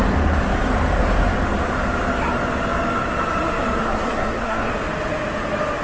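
Sapporo Municipal Subway 9000-series rubber-tyred train running between stations, heard from inside the car: a steady low rumble with a motor whine that falls slightly in pitch toward the end.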